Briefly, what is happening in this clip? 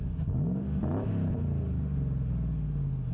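2010 Chevrolet Silverado's 5.3-litre V8 idling steadily after a cold start, exhaust through a stainless MagnaFlow muffler with one of its three catalytic converters removed for extra rumble.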